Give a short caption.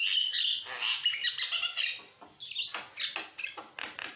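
Javan myna singing in long, almost unbroken bouts: a fast, varied run of whistled notes mixed with clicks and harsh squawky calls, phrase after phrase with only brief breaks.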